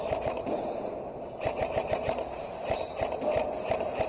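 Airsoft guns firing: a quick string of shots at the start, another about one and a half seconds in, then slower single shots about three a second, over a steady background hum.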